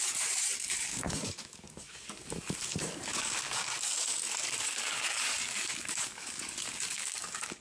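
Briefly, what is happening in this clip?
Small pebbles rattling and scraping against each other and a clear container as they are packed around a plant's roots: a dense crackling rattle with a few brief pauses.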